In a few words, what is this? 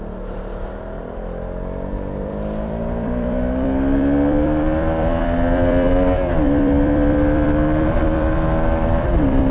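motorcycle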